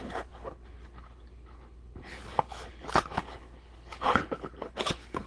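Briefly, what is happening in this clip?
A cardboard box being opened by hand: the lid and flaps scraping and tapping, and the cardboard cone fountains inside being knocked and handled.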